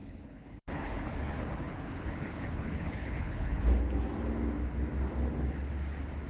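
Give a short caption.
CAF Urbos 100 tram running, a steady low rumble.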